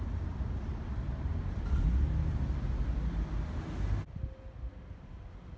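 Town-street traffic: cars driving past with a steady low rumble. It cuts off abruptly about four seconds in, leaving quieter outdoor sound with light wind buffeting the microphone.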